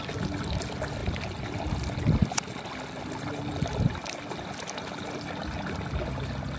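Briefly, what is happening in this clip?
Wet clay mud squelching and slapping under the hands as it is packed around a leaf-wrapped chicken, with irregular soft pats and wet clicks over a steady watery hiss.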